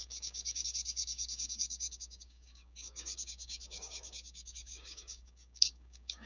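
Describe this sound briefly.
Yellow felt-tip marker colouring in on paper.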